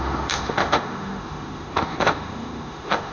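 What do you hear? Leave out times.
Firework popping off.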